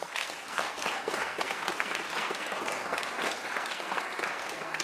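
Audience applauding, a dense run of many hands clapping that starts right after the speaker's thanks and cuts off suddenly near the end.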